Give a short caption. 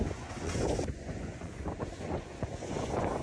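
Wind buffeting the microphone of a phone moving down a ski slope, an unsteady rushing that swells and fades, mixed with the hiss of a snowboard sliding over the snow.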